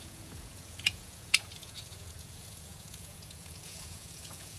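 Pork chops sizzling on a wire grill over a wood fire, with the fire crackling. Two sharp clicks about half a second in, half a second apart.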